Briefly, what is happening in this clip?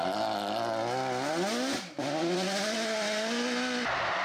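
Toyota GR Yaris rally car's turbocharged four-cylinder engine revving hard at full speed, its pitch climbing and dropping with gear changes and lifts, with tyre noise on tarmac.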